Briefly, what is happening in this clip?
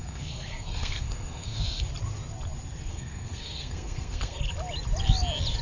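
Outdoor ambience of a low rumble with scattered small clicks and rustles as a net is handled at the water's edge.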